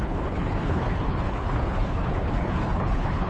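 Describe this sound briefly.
Wind rushing over the microphone of a bike-mounted camera, over the steady rolling noise of mountain bike tyres on a gravel dirt path, with a few faint clicks.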